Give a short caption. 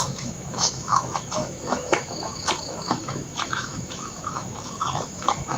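Close-up mouth sounds of someone chewing raw green eggplant.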